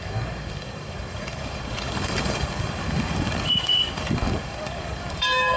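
Street noise with rumble and wind on the microphone, a brief high chirp about three and a half seconds in, then a vehicle horn honking loudly near the end with a steady, buzzy note.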